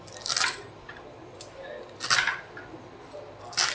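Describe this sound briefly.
Scissors snipping through handfuls of brahmi greens: a few faint snips.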